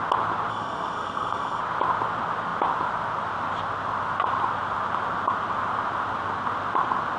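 Tennis ball struck and bounced with a racket on a hard court: about seven sharp knocks at irregular spacing, the loudest about a third of a second in, over a steady outdoor hiss.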